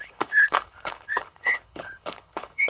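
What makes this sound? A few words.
whistling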